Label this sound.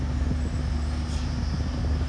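bus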